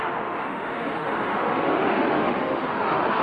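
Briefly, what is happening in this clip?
Boeing 737-800's CFM56-7B jet engines on final approach with gear and flaps down.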